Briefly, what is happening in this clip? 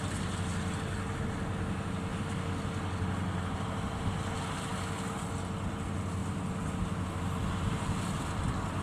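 Diesel engines of an FMWorld WD102 Pro rice combine harvester and a tractor cart hauling rice sacks, running steadily.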